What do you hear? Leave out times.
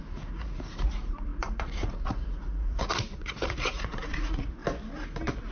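Cardboard tyre box handled close to the microphone, with a low rumble of handling.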